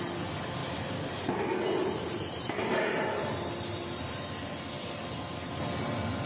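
Steady, loud hissing from a large forging hammer at work on a hot workpiece, with no distinct hammer blows; the hiss briefly dips about one and a half seconds in and again about two and a half seconds in.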